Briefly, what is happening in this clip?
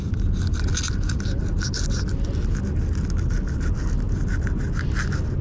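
A knife scraping the scales off a pejerrey: a rapid run of short, irregular scratchy strokes, over a steady low rumble.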